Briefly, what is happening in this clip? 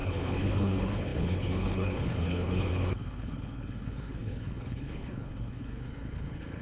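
Off-road dirt bike engine running at a fairly steady throttle while being ridden, heard from on the bike.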